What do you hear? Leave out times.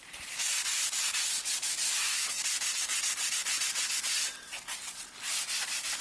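Hand sanding sponge rubbed along the grain of a white-primed, black-glazed oak cabinet door in rapid strokes.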